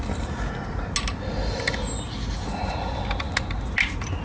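A few faint, scattered light clicks and taps of handling, with one sharper click a little over three and a half seconds in, over a low steady background.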